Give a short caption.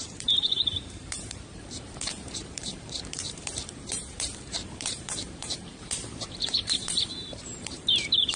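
Small kindling fire in a stone fire ring crackling with sharp, irregular snaps throughout. A bird chirps briefly now and then above the crackle.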